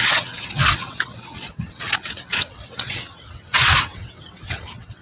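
Dry leaves and undergrowth crunching and rustling underfoot and against the body as someone pushes along a narrow path: irregular bursts, with one loud rustle about three and a half seconds in, then fading.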